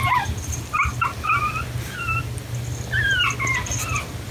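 Chihuahua puppy whimpering: a string of short, high-pitched whines, each sliding down in pitch, several in a few seconds.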